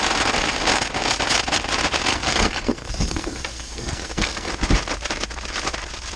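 Black Diamond coal slag blasting grit poured from its bag into a JobSmart benchtop sandblast cabinet, a dense granular rain of tiny ticks on the cabinet's grate and floor. It thins to scattered ticks and bag crinkling in the second half.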